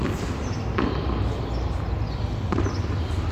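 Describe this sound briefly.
A handball rally on a frontón: the ball struck by bare hands and smacking off the concrete wall and floor in sharp cracks at irregular intervals.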